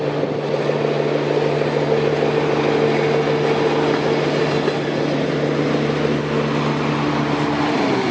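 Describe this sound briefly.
SNCF X2800 diesel railcar pulling away and passing close by.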